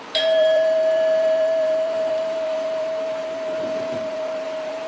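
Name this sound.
bell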